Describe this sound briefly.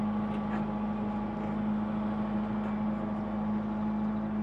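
Heavy diesel engine running steadily at raised revs.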